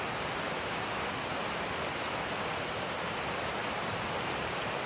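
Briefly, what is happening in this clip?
Steady rush of a shallow, rocky river running over stones and riffles.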